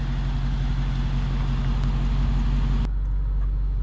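Car engine idling steadily, a low drone under an even hiss. About three seconds in the hiss drops away and the engine drone carries on, now heard from inside the car's cabin.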